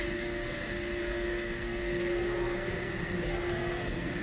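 Steady machinery hum in a subway station, with a constant droning tone, and a few faint ticks over it.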